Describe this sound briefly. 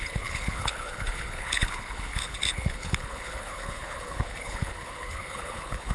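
Horse being ridden along a leaf-covered woodland trail: scattered hoof falls and the rustle and snap of dry leaves and brush, over a low rumble of wind and movement on the microphone.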